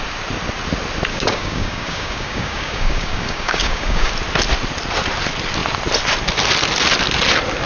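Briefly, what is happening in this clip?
Wood campfire crackling with scattered sharp pops.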